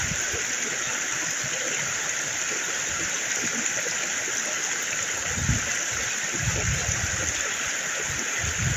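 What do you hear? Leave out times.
Creek water running steadily, with a few brief low thumps.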